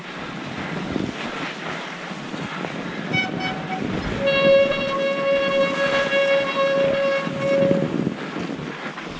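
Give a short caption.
Specialized Turbo Levo electric mountain bike rolling down a snowy trail, with a steady rush of wind on the microphone and rattle from the bike over the bumps.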